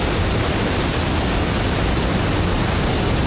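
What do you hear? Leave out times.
Loud, steady rush of water from a nearby waterfall, an even roar without breaks.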